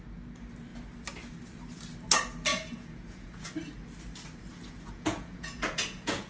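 Sharp metallic clicks and clinks, about six in all, as a hex key works the chainring bolts on a bicycle crankset, over a steady low hum.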